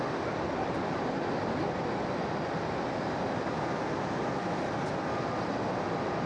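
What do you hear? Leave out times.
Airbus A340-300's four CFM56 turbofan engines running at low thrust as the jet taxis onto the runway: a steady, even jet noise with a faint whine.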